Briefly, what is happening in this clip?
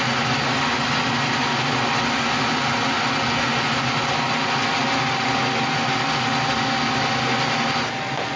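Kitchen ventilation fan running steadily with a hum.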